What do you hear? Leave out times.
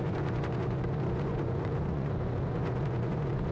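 Motorcycle engine running at a steady cruising speed, its note rising and falling a little as the throttle changes, under a loud, constant rush of wind noise.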